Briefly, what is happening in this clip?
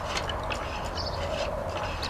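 Outdoor ambience: a steady low rumble with short, sharp, high clicks and chirps scattered irregularly through it.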